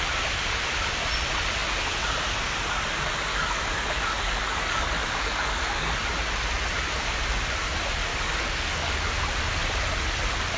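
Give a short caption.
Steady rushing outdoor ambient noise with no distinct events, like running water.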